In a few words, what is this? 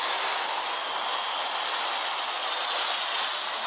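quadcopter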